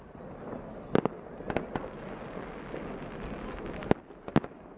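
Aerial fireworks shells bursting: sharp bangs just after a second in, two more around two seconds, and two loud bangs near the end, over a steady din of the display between them.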